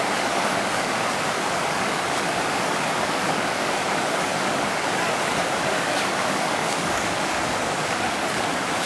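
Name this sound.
stream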